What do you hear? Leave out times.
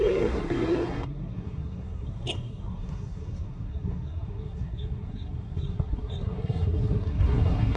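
Motor scooter riding through city traffic: steady engine and road rumble.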